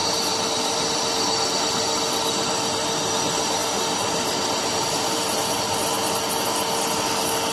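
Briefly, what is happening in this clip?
Harrison 140 metal lathe running while a parting tool cuts a groove into a spinning metal workpiece: a steady cutting noise with a constant tone over it.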